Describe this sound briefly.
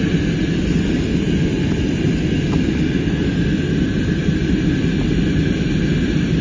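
Steady drone inside an airliner cabin in flight during descent: jet engine and rushing airflow noise, heaviest in the low range, with a faint steady high whine on top.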